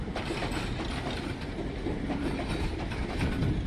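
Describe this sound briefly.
Passenger train running close by, its coach wheels clattering over the rail joints.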